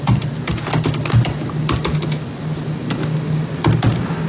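Typing on a computer keyboard: irregular key clicks, quick and close together for about two seconds, then sparser, with one louder keystroke near the end.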